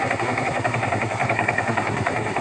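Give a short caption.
Kamco power tiller's single-cylinder diesel engine catching after hand-cranking.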